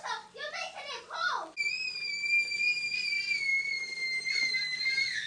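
A girl's high-pitched voice calling out, then a long shrill scream held on one steady pitch for about four seconds that sinks slightly and drops away at the end.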